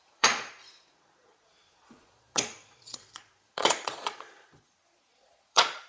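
Casino chips clacking as they are picked from a chip rack and set down on a felt craps layout to count out a payout. Sharp single clicks, about half a second in and again at two and a half seconds, a quick run of clacks around four seconds, and one more near the end.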